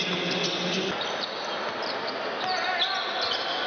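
A basketball bouncing on a hardwood court, with voices echoing in the arena.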